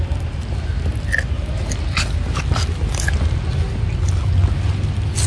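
A macaque biting and chewing kernels off a corn cob: faint, scattered crunches and clicks over a steady low rumble.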